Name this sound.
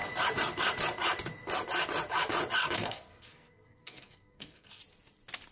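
hacksaw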